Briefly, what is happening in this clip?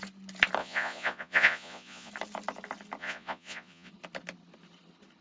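Worn rope or fabric covering being pulled and torn off a cat scratching post.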